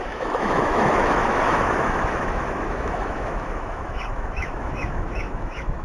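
Sea washing against rocks, with wind on the microphone. From about three and a half seconds in, a run of about five short high squeaks comes from the Ecooda Black Hawk spinning reel's drag as the bent rod gives line to a hooked fish.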